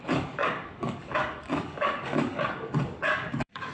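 Hands kneading a soft ball of maida dough, squeezing and slapping it in a quick, uneven run of wet squelches, about three a second.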